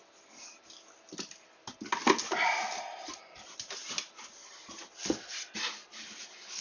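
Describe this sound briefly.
Cardboard box being opened by hand: flaps scraping, rustling and tapping in short knocks.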